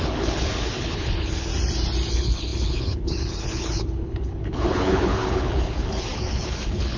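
Aerosol brake cleaner spraying onto a bare rear axle hub in long hissing bursts, with a brief break about three seconds in and another about a second later.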